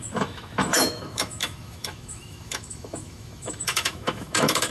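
Large ratchet wrench turning a mower blade bolt under a riding mower deck. A few separate metal clicks and knocks come first, the loudest about a second in; from about four seconds in come quick ratcheting clicks as the bolt is run up tight.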